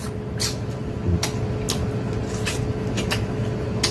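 Close-miked chewing and lip-smacking on baked chicken: a string of short wet mouth clicks, roughly two a second at uneven spacing.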